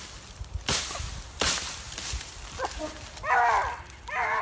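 Three sharp strikes of a Fiskars X15 chopping axe biting into green tree limbs, under a second apart, within the first two seconds, as the limbs are chopped off a felled tree.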